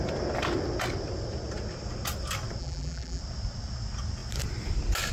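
Scattered light mechanical clicks and taps, with a few sharper clicks near the end, over a faint steady high-pitched whine.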